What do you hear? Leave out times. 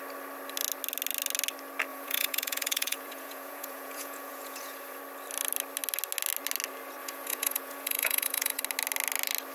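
Wooden shelf being worked by hand.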